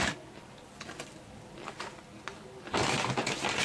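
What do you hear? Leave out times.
Close-miked eating sounds: crunching bites and chewing of a crispy chicken sandwich, along with paper wrapper crinkling, in three louder bursts with softer rustling between them.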